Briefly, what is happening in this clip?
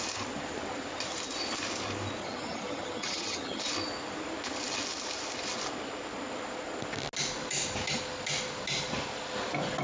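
Hand work with tools.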